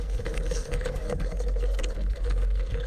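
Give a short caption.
Qiewa Qpower electric scooter riding over a rough dirt track: a steady whine over a heavy low rumble, with many small knocks and rattles from the bumpy ground.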